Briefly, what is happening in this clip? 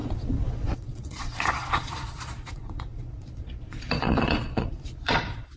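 Gloved hand handling raw meat and setting pieces down on a plate.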